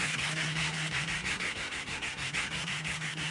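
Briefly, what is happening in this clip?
Hand sanding with 220-grit sandpaper, smoothing a trimmed bung flush on a black walnut boat coaming.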